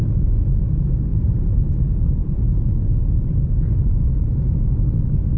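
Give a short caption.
Steady low cabin roar of a Boeing 737 MAX 8 in flight, engine and airflow noise heard inside the cabin, its level even throughout.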